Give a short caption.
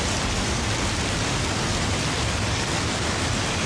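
Steady light rain falling through trees, an even patter of drops.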